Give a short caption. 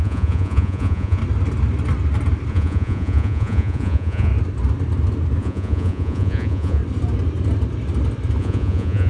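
Dirt late model race cars' V8 engines running as the cars circle the track, a steady low rumble.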